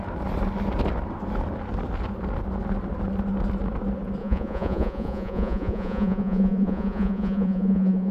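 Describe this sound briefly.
Steady low hum of the M/V Walla Walla ferry's engines and machinery heard from the open deck while under way, with wind noise on the microphone.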